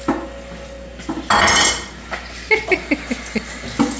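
Kitchen dishes and cutlery being handled: one loud clatter about a second in, then a quick run of lighter clinks and knocks.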